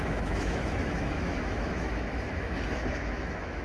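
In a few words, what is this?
steam train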